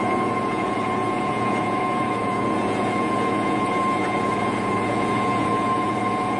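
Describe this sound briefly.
International Harvester 3588 2+2 tractor's turbocharged six-cylinder diesel running steadily under load while pulling a 25-foot disc through corn stubble, with a steady high whine over the engine drone.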